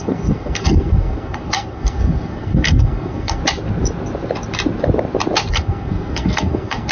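.308 Winchester cartridges being pushed one by one into a rifle magazine: a string of sharp, irregular metallic clicks as each round seats, with a few dull bumps of the magazine being handled.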